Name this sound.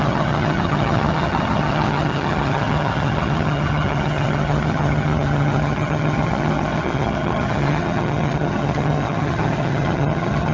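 dump truck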